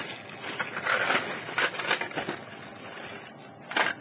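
Plastic packaging crinkling and crackling as it is handled, with many small irregular clicks. It grows fainter toward the end, and a sharper click comes just before it stops.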